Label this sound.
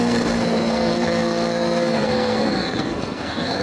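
motorcycle engine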